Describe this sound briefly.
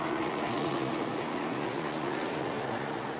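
A pack of Super Late Model stock cars' V8 engines running around a short oval.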